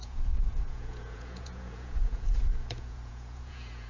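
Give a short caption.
Computer mouse clicking as objects are picked on screen.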